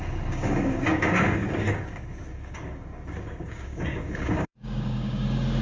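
Komatsu D155A crawler bulldozer's diesel engine running under load, with steel tracks clanking and grinding as it crawls down the trailer ramp. The sound drops out briefly about three-quarters of the way through, then comes back as a steadier engine drone.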